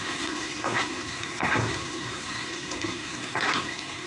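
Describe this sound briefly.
Beef chunks with carrots frying in juices in a black electric skillet, sizzling steadily as they are browned. A metal spoon stirring and turning the meat scrapes and knocks against the pan a few times.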